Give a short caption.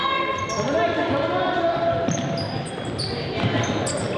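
A basketball bouncing on a hardwood gym floor during play, with players and spectators calling out in a large, echoing gym.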